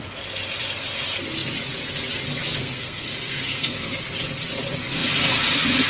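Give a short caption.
Kitchen tap running into a stainless steel sink, cutting off suddenly a couple of times and starting again, with splashing as perilla leaves are rinsed by hand under the stream and swished in a glass bowl of water.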